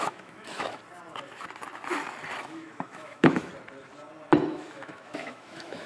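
Handling noise from opening a trading card box and pulling out a cased card: cardboard and plastic rustling and scraping, with two sharp clicks about a second apart in the second half.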